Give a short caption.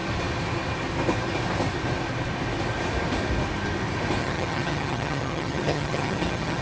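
Express passenger train running at speed, its wheels clattering over the rails, heard loud and close at an open coach door.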